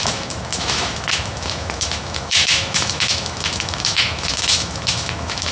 Rheinfelden, Cranachstrasse - sticks and leaves pop
man burning a pile of shriveled leaves and dry sticks in a garden.
Rheinfelden, Germany, 11 September 2014, 11:15